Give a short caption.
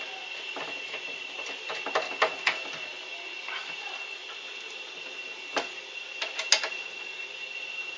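Small hand screwdriver turning a screw into a keyboard tray clamp, giving scattered light clicks and scrapes at irregular intervals.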